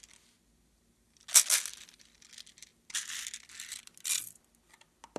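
A small square plastic case handled and scraped over a slime tray: several short crinkling, scraping bursts, then a light knock near the end.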